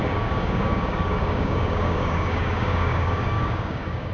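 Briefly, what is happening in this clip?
NH Industries NH90 NFH helicopter's twin turboshaft engines and main rotor running on the ground.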